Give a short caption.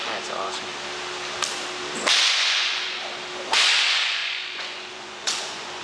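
A whip being swung and lashed: several sudden swishes.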